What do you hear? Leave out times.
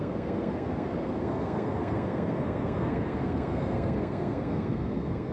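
Waves breaking and washing on the beach, with wind on the microphone.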